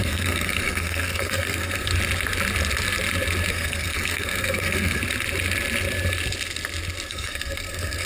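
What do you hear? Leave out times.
Underwater ambience picked up by a camera in a waterproof housing: a steady hiss thick with fine crackling, over a constant low hum.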